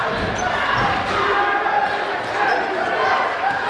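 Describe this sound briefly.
Basketball game sounds in a gym: a ball bouncing on the hardwood floor amid many overlapping voices shouting from players, benches and crowd, echoing in the large hall.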